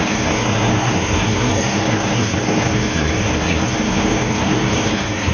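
Waterfall pouring right beside the microphone: a steady, unbroken rush of falling water.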